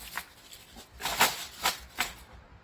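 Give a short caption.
Aluminium foil crinkling in a series of short rustling strokes as hands press and smooth it into a disposable aluminium pan.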